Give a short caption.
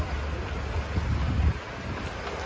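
Wind rumble on the microphone over a steady, noisy outdoor pool-deck background.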